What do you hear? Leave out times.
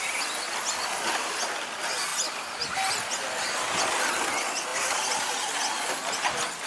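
Radio-controlled 2WD short-course trucks racing over a dirt track: a steady hiss of tyres on loose dirt, with many small high ticks and occasional brief faint whines.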